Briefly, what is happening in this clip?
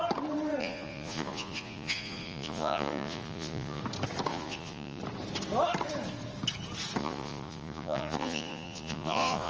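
Tennis rally on a hard court: repeated sharp pops of racket strings striking the ball and the ball bouncing.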